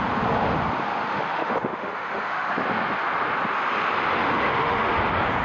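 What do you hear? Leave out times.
Steady rushing noise of storm wind mixed with engine noise.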